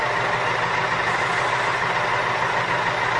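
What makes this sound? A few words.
tractor engine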